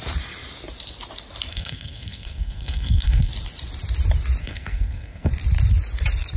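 Uneven low rumble of wind buffeting the microphone, with scattered small clicks and taps as food is laid on a wire grill over charcoal.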